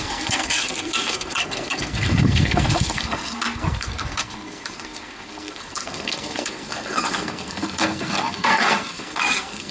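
Stainless-steel plates, bowls and pots clinking and scraping as they are washed by hand, with water running and splashing from a spout. The sharpest clinks come about eight to nine seconds in.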